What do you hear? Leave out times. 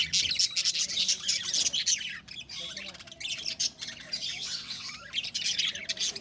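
A flock of budgerigars chattering, many rapid high chirps and warbles overlapping, coming in loud bouts with shorter quieter lulls between them.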